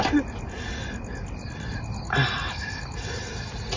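Aluminium steamer basket clanking with a brief metallic ring as it is set down, then faint steady insect chirping with a short rustle about two seconds in and a click near the end.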